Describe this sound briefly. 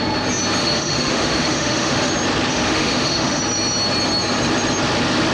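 Diesel-electric locomotives, Victorian Railways T class, running close by as they pull slowly past, with a steady loud engine drone.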